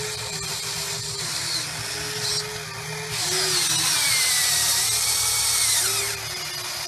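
Radio-controlled excavator's small electric motors whining in short, stop-start runs as the boom and bucket move, with the pitch shifting as each motion speeds up and slows. A louder, higher whine runs for about three seconds from a little before the middle.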